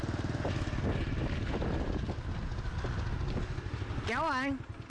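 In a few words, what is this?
motorcycle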